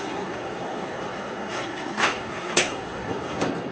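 Hardinge toolroom lathe's carriage controls worked by hand: two sharp metallic clunks about half a second apart a little past two seconds in, and a softer one near the end, over a steady electric motor hum.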